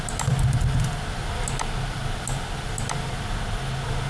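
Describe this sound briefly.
Computer mouse clicking: a scattering of sharp single and doubled clicks over a faint low hum.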